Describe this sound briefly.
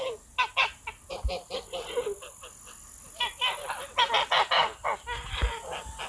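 A flock of white domestic geese honking, many calls overlapping in clusters with short gaps between.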